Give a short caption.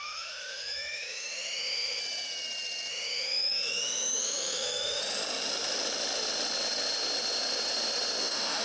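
Align T-Rex 450 Sport electric RC helicopter spooling up its rotor head, fitted with homemade LED night blades.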